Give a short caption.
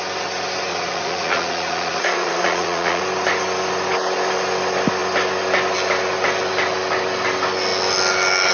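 Hand-tool work on wood, rubbing and rasping strokes over a steady machine hum, with runs of quick short strokes.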